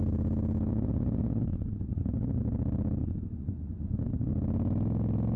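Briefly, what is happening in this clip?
Triumph Scrambler 1200 XC's 1200 cc parallel-twin engine idling steadily at a standstill.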